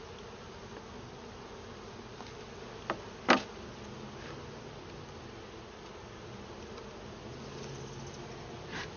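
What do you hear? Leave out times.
Honeybees humming steadily around an open hive as frames are worked, with a few sharp clicks and knocks of wooden frames being handled. The loudest knock comes a little past the midpoint.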